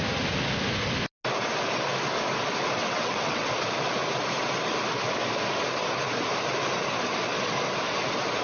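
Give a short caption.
Steady, heavy rush of a large waterfall, deep and full.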